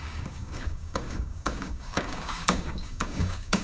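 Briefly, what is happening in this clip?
A squeegee rubbing and squeaking over wet paint protection film on a truck fender.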